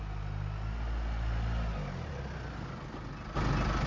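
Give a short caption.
Jeep Wrangler's engine running, heard from inside the cabin.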